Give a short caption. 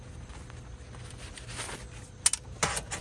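Small hard objects clinking and clattering as they are handled: scattered sharp clinks.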